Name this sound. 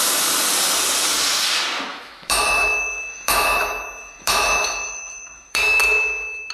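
hammer and anvil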